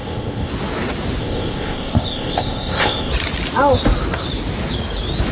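Forest birds calling, a run of high whistled, gliding notes, over a steady outdoor hiss.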